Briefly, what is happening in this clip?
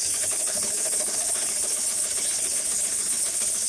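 HighTex heavy-duty walking-foot industrial sewing machine stitching thick polyester webbing: a rapid, even mechanical rhythm with a steady hum.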